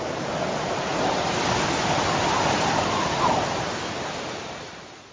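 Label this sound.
rushing noise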